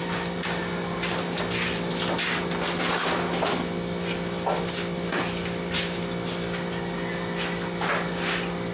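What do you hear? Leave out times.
Steady low electrical hum under repeated little groups of short, rising high chirps.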